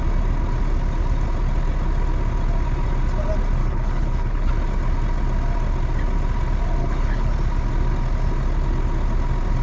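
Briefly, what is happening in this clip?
Heavy truck's engine running steadily as it pulls a trailer, a continuous low rumble.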